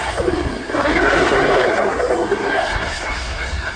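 Electric RC tunnel powerboat's 3674 1650kV brushless motor and propeller whining at speed, with a wash of spray noise. It swells loudest about a second in as the boat passes close, then eases off.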